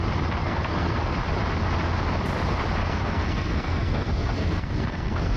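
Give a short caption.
Bajaj Avenger motorcycle riding at highway speed, heard as a loud, steady rush of wind buffeting the microphone with the engine and road noise beneath it.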